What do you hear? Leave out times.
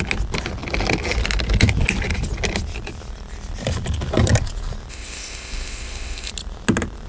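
Irregular clicks, knocks and light rattling of plastic dashboard parts and tools being handled while the instrument cluster is refitted.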